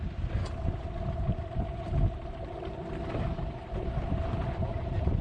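Small fishing boat's engine running steadily, with wind buffeting the microphone.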